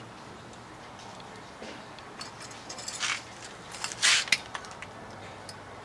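Small clicks and scrapes of hand tools and wires working at a metal electrical box, with two short rasping scrapes a little past the middle.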